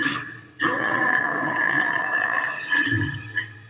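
A zombie's throaty cry from a horror film soundtrack: a short burst, then a longer held cry of about two seconds that fades, leaving a low hum near the end.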